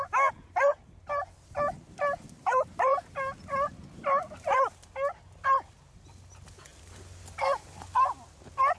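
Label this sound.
beagle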